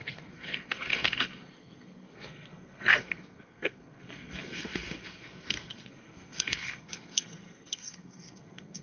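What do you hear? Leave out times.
Scattered rustles, scrapes and light clinks of litter being handled and gathered up by hand, in short irregular bursts.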